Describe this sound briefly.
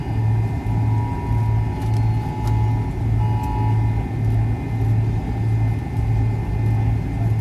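Cabin sound of a McDonnell Douglas MD-83 taxiing, its tail-mounted Pratt & Whitney JT8D turbofans at idle.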